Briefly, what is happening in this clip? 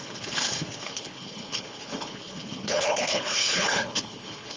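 Plastic packaging crinkling and rustling as it is handled.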